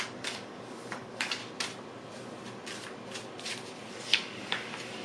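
Tarot cards being shuffled by hand, about a dozen short, irregular snaps and slides of the cards, over a faint steady hum.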